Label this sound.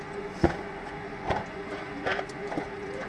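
pistol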